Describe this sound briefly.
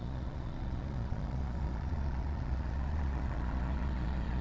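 Iveco TurboStar 190.36 truck's diesel engine idling steadily.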